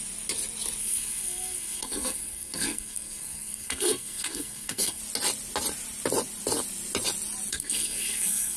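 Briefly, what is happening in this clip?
Long steel spatula scraping and clinking against an iron karahi as shredded pumpkin fries in it, with a steady sizzle under many sharp metal clicks.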